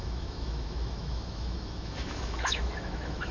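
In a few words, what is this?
cat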